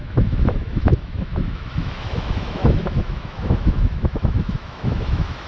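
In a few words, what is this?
wind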